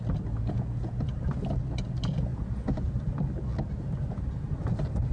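Inside an off-road vehicle crawling over a rocky dirt trail: the engine runs low and steady under irregular knocks and rattles as the tires climb over rocks and the body jolts.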